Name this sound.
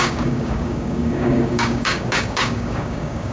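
taps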